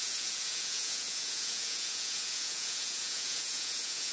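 Aluminium pressure cooker whistle going off: steam hisses out from under the lifted whistle weight in a loud, steady jet. It is the cooker's first whistle, the sign that full pressure has been reached.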